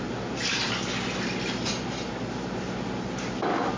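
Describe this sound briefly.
A metal whisk clinking and knocking against a ceramic bowl and a pan: a few sharp clinks.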